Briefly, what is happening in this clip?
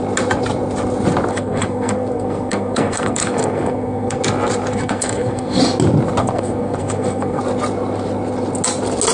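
Irregular small clicks, taps and knocks of a laptop motherboard, with its heatsink and fan attached, being handled and worked on with a small tool on a bench mat, over a faint steady hum.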